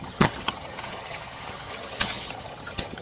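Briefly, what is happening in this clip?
Rustling and crunching of someone moving through rubble and weeds.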